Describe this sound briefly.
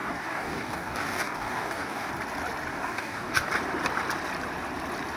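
Steady rush of a shallow, fast-flowing river, with scattered short splashes and knocks as a woman wades and works a hand net in the water.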